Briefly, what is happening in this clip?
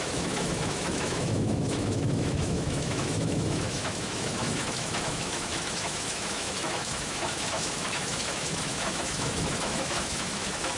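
Steady rain falling.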